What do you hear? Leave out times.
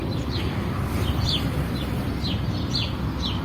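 A small bird chirping over and over outdoors.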